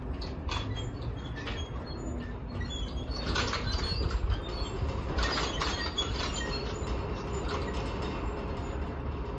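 Wind buffeting the microphone in a fluctuating low rumble, with a few short knocks or rustles, strongest about three and a half and five and a half seconds in.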